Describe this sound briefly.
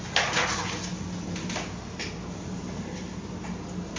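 Room tone with a steady low hum, broken by a few short knocks or rustles.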